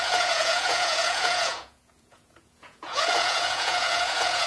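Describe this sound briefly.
Multikids My Style toy electric sewing machine stitching a seam: its small motor runs with a steady hum and a rapid needle clatter.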